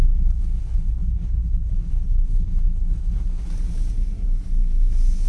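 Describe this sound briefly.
Steady low rumble inside a moving ropeway cable car cabin, with a few brief swells of hiss along the way.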